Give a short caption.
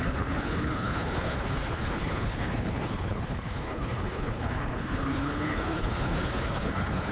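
Rotax Senior kart's 125 cc single-cylinder two-stroke engine on a flying lap. Its pitch climbs as it accelerates and drops away going into the corners, over and over.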